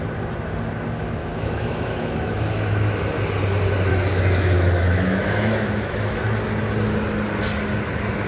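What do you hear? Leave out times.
Road traffic on a city street: car engines passing and fading several times over a steady traffic hum.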